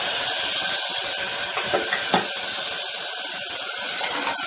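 Water poured onto fried rice and lentils in a hot aluminium pressure cooker, sizzling steadily, while a ladle stirs the pot and knocks against it a couple of times about two seconds in.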